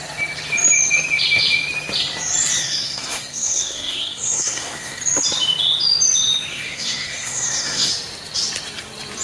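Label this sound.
banana leaf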